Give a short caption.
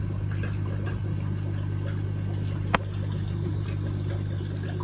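Aquarium water bubbling and trickling over a steady low hum from the tank's equipment.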